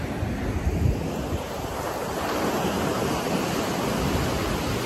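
Ocean surf breaking and washing up the shore, with wind buffeting the microphone. The surf grows a little louder about two seconds in.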